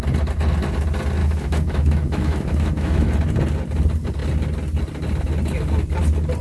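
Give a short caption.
Steady low rumble inside a moving cable-car gondola, with wind buffeting the microphone and scattered brief knocks and rustles.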